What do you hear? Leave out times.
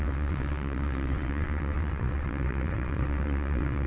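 Scania lorry cruising at steady motorway speed: a steady low engine drone with tyre and road rumble.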